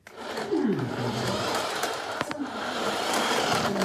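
Small electric drive motor and gears of a cheap toy RC car whirring as it drives. The pitch drops sharply about a second in, then holds and slowly rises.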